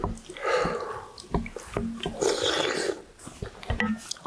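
People slurping squid and radish soup from spoons, two long wet slurps, with light clinks of spoons and chopsticks against stainless steel bowls.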